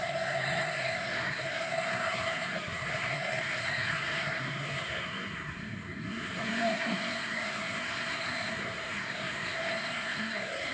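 Multipro ESP-800JY electric paint spray gun running with a steady high motor whine while spraying wall paint. About halfway through, the pitch sags and then climbs back up, with small dips here and there.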